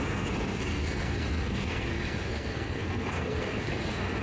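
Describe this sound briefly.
Freight cars of a trash train rolling past on steel wheels: a steady heavy rumble with the clatter of wheels over the rail joints.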